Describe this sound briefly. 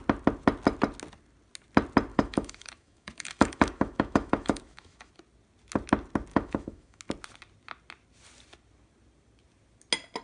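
A long knife sawing through a loaf of bread in a plastic tray.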